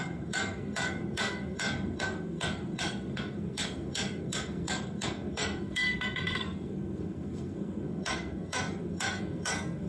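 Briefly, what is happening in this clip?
Hand hammer striking red-hot steel on an anvil, forging the blade and collar preform of a Finnish-style collared axe.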